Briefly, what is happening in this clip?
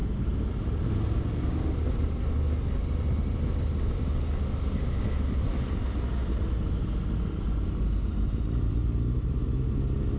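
Motorcycle riding on the road: a steady rumble of wind and road noise over the bike's engine.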